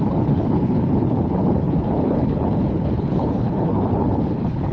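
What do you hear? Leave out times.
Steady low rumble of wind buffeting the microphone on a harbour ferry's open deck, mixed with the ferry running under way over choppy water.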